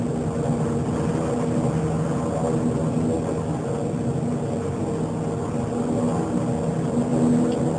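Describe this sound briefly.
Propeller airplane's engines droning steadily, heard from inside the cabin, with a few steady pitched tones over a rushing noise.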